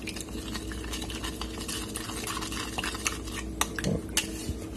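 A white plastic spoon stirring a thin sauce in a plastic measuring cup: faint, irregular clicking and scraping of spoon against cup, with a sharper click near the end.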